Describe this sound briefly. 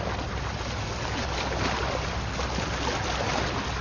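Ocean surf breaking and washing on a beach, the noise swelling and ebbing.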